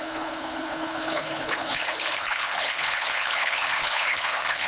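A steady machine-like hum stops right at the start, then theatre audience applause builds from about two seconds in and carries on.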